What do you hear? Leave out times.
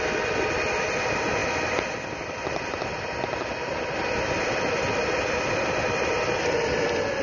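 1800 W brushless electric mini bike motor whining under way, with wind and tyre noise.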